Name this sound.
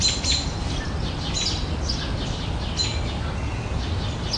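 bird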